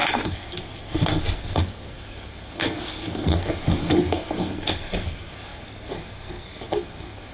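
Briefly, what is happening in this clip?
Metal clinks, knocks and rattles of steel sockets and a bench vise being handled while a KX500 swingarm is repositioned for pressing out its bearing.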